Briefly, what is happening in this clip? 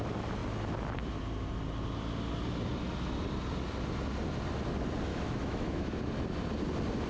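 Heavy wind rush over the microphone of a BMW R1200GS Adventure LC on the move, with its flat-twin boxer engine running underneath.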